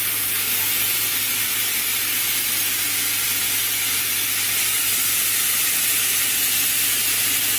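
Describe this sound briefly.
Polypropylene multifilament spinning line running: a steady hiss with a low hum underneath.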